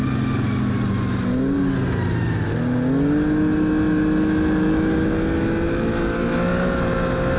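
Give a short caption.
Arctic Cat snowmobile engine running on the trail, its pitch rising and falling as the throttle opens and closes.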